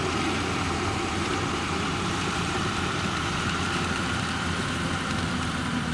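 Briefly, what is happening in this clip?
Yanmar YH850 combine harvester's diesel engine running steadily under load as the machine cuts lodged rice at speed.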